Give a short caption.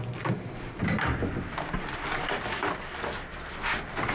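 Household handling sounds.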